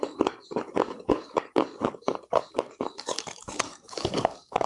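A person biting off and chewing pieces of a baked clay pot close to the microphone: a rapid run of sharp, crisp crunches, several a second.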